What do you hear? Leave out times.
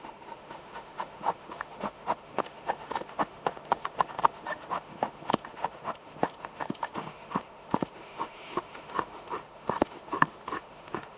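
Fixed-blade knife carving shavings off a split wooden stick.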